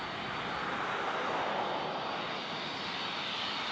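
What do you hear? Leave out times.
Twin-engine jet airliner on final approach.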